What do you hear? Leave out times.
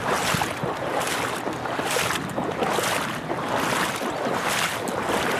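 Boots wading through a shallow stony stream, splashing in a steady stride, with the stream rushing underneath.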